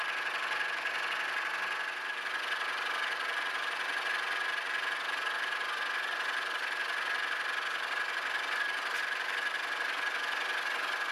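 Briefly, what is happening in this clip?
Vertical milling machine cutting along the edge of a metal bar with a 3/4-inch end mill.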